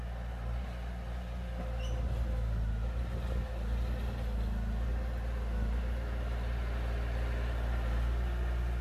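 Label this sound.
diesel engine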